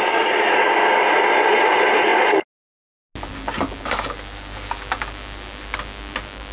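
Hiss of an AM radio tuned between stations, which cuts off suddenly about two and a half seconds in. After a moment of dead silence comes faint workshop room tone with small scattered clicks and paper rustles.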